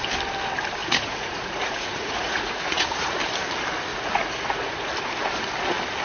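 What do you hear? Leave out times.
Water rushing and splashing steadily.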